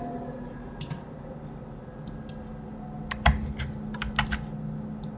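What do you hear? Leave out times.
Computer keyboard keys clicking in irregular taps.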